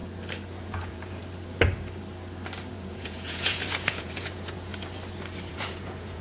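Handling noises on a tabletop: a single thump about one and a half seconds in as something is set down, then a cluster of light clicks and a crinkling rustle a second or so later, and a last click near the end, over a steady low hum.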